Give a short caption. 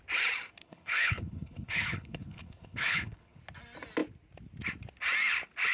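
The small electric motors of a toy remote-control excavator.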